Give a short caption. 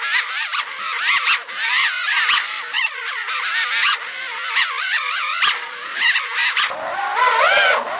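FPV quadcopter's brushless motors and propellers whining, heard from the camera mounted on the quad, the pitch sweeping up and down with the throttle.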